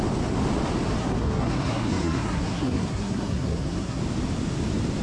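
Surf breaking and washing up the beach, with wind buffeting the microphone: a steady, loud rush of noise.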